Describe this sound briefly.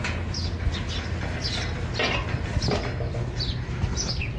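Small birds chirping over and over, each call a short quick downward sweep, with a steady low hum underneath and a few light knocks.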